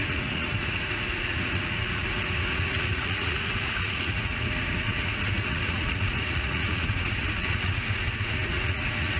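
Sport motorcycle cruising steadily at highway speed: an even rush of wind noise with the engine's low hum underneath.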